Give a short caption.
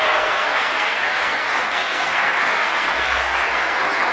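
Audience applauding steadily.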